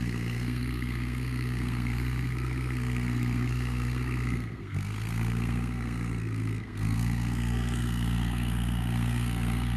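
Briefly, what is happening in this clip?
Tractor diesel engine running steadily at a constant pitch.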